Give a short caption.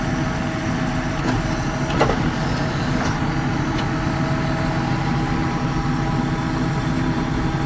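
John Deere 6155M tractor's 155 hp Tier 4 diesel engine idling steadily.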